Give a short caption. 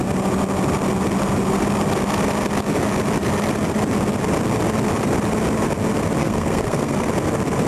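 Locost club racing car's engine heard loud from on board at racing speed.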